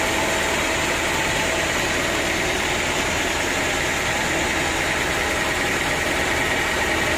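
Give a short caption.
Band sawmill running and sawing a teak log into slabs: a loud, steady machine noise of the blade cutting through the wood.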